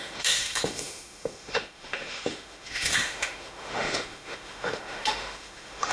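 Metal car parts being handled: a front wheel hub and brake disc assembly picked up and carried, giving a few scattered metallic clicks and light knocks, with rustling in between.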